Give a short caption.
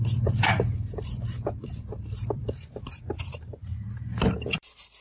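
Hand wire brush scraping rust off rusty steel car parts in repeated back-and-forth strokes.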